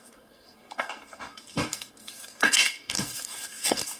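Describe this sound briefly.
Trading card packaging and cards being handled: scattered crinkling and tearing of wrapper and packaging, in short bursts with quiet gaps between.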